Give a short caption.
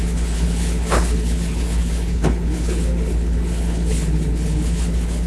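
Steady low hum of room tone, with a few light clicks and rustles from hands handling things.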